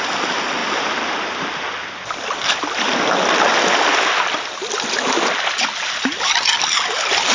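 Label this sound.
ocean waves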